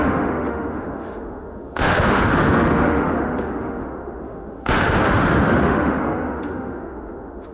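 Three shots from a semi-automatic AR-10 rifle in .308 (7.62x51), about three seconds apart, each loud crack trailing off slowly over the following seconds.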